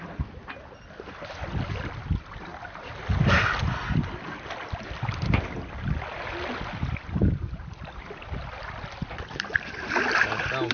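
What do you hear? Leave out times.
Sea water rushing and splashing along a moving sailboat's hull.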